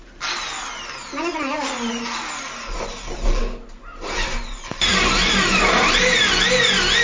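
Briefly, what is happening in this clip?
Electric drill running in several bursts, its motor whine rising and falling in pitch as the trigger is squeezed and eased, drilling into an aluminium door frame. Light clicks and knocks of handling fall between the runs.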